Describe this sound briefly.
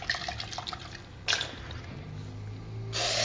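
An aerosol can of CRC brake parts cleaner sprays in long hissing blasts through its straw, flushing algae and sediment out of a diesel fuel filter bowl into a drain pan.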